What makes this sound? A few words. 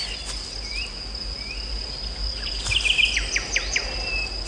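dog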